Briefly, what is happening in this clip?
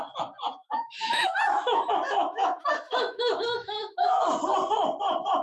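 Several women laughing together, the deliberate group laughter of a laughter-yoga exercise, heard through a video call.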